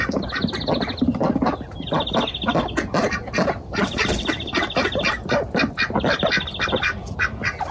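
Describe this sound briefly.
Domestic ducks, Runner ducks among them, quacking and dabbling their bills in a tub of water, a quick run of short clicky calls and splashes.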